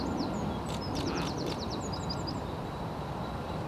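Small songbirds chirping, a run of quick high descending chirps that thins out about two-thirds of the way through, over a steady loud low outdoor rumble.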